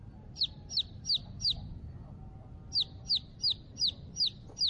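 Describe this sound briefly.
Young country chicken (nattu koli) chicks peeping.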